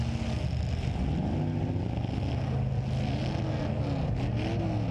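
Demolition derby car's V8 engine, from the 1990 Chevy Caprice Estate Wagon, running steadily and revved up and down, with several quick revs in a row in the second half.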